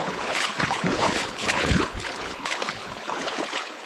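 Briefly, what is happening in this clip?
Small rocky stream running and riffling over a shallow bed, with a few louder sloshing steps of someone wading through it.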